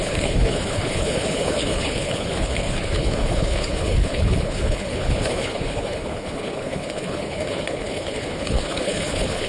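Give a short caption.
Hurricane wind and rain.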